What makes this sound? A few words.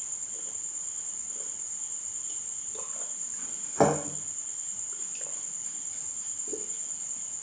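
chewing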